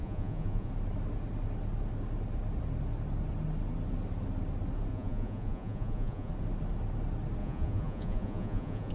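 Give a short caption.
A car's engine idling, heard from inside the car's cabin: a steady low hum.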